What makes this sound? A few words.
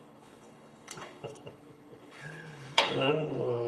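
brake parts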